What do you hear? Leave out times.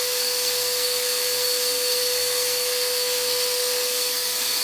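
Steady whirring of an electric motor moving air, with a constant whine over a rushing hiss.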